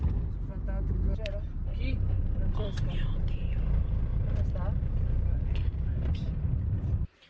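Loud low rumble of a car's cabin on the move, heard from inside the car, with faint voices talking over it. It cuts off abruptly near the end.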